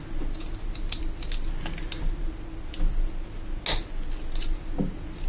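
Plastic Lego pieces being handled and fitted together: scattered faint clicks and taps, with one sharp click about three and a half seconds in.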